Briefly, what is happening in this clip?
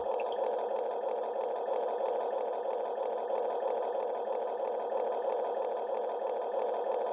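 Small electric motors and gearboxes of a Huina 1:14 RC excavator running, giving a steady, fast-fluttering buzzing whir as the arm and tracks move.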